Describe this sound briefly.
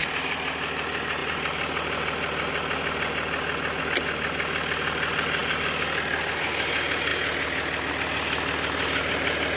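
Jeep Gladiator's 3.0 L EcoDiesel V6 idling steadily.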